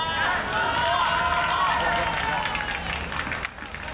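Several voices shouting and cheering at once as a goal goes in, loudest in the first couple of seconds, then dying down near the end.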